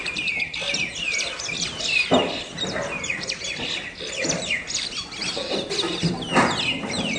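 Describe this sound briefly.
Mynas fighting: a loud, continuous chatter of harsh, overlapping calls from several birds at once.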